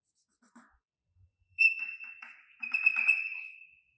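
Chalk on a blackboard drawing a dashed line in short strokes, giving a series of quick taps. Over them is a high, steady squeak of the chalk in two stretches, starting a little under two seconds in and running to the end.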